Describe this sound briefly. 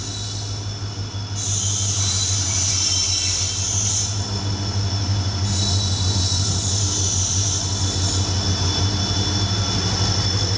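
An Indian Railways WDG-4D diesel locomotive, with its EMD two-stroke engine, hauling a goods train past.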